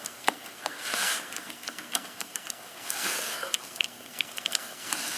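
Holley four-barrel carburetor being handled on a workbench: scattered sharp clicks and light metal taps from its body and throttle linkage, with a couple of soft rustling swells about one and three seconds in.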